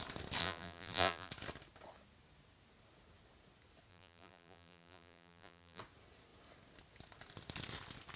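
Foil wrapper of a 2017 Topps Gold Label baseball card pack being torn open and crinkled. This comes in two bouts: one at the start lasting about two seconds, and another from a little past the middle to near the end, with faint handling between.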